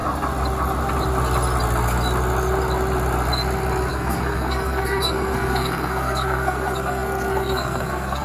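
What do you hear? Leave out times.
Heavy diesel engine of earthmoving machinery running steadily under load.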